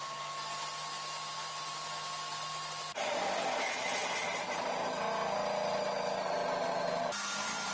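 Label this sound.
dowel jig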